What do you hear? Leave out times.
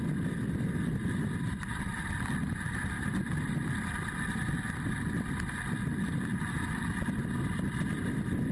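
Adventure motorcycle's engine running steadily at riding speed, with wind buffeting the microphone.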